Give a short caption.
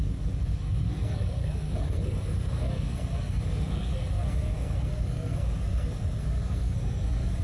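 Background chatter of several people talking at a distance, over a steady low rumble.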